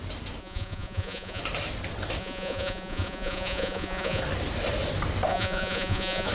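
Onions being shaken and knocked out of a clear container into a glass mixing bowl: a run of irregular small taps, clicks and rattles.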